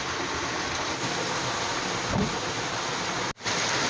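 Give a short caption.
Hammer blows on bamboo.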